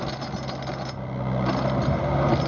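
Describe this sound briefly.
Engine of a small remote-controlled auger drill rig running steadily as the auger bores into the ground.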